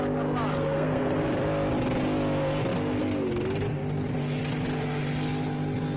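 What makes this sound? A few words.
car engine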